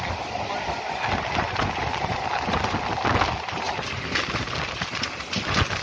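Passenger train running at speed, heard from an open coach door: wheels clattering over rail joints and points with a steady rush of wind and rolling noise. From about halfway, a suburban electric train passes close alongside on the next track, and a steady hum in the mix stops about three and a half seconds in.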